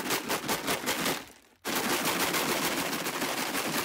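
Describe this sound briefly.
A plastic jug filled with rocks, shaken hard.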